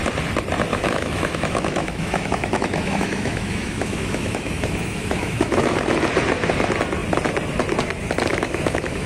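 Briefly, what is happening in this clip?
Aerial fireworks going off in a dense, continuous crackle of bangs and pops, with crowd and motorbike street noise beneath.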